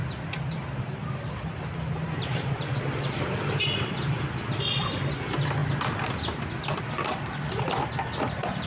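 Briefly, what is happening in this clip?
Yard ambience of birds chirping rapidly and chickens clucking.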